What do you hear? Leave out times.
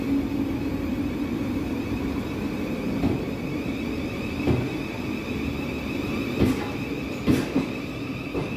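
Great Northern Class 717 Siemens Desiro City electric multiple unit pulling out of an underground platform, with a steady high whine and hum.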